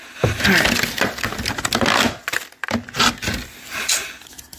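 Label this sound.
cardboard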